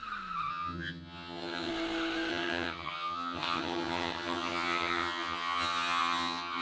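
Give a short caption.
Car engines revving hard as cars drift around cones, tyres squealing and skidding on wet concrete.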